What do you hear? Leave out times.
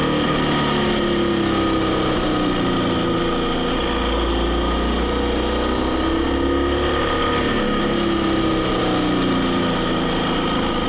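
Vehicle engine running while driving, its pitch falling and rising again several times as the revs change, over a steady low rumble.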